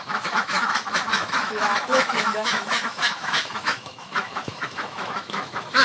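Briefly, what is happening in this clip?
A flock of ducks quacking and chattering: a dense, continuous stream of short overlapping calls.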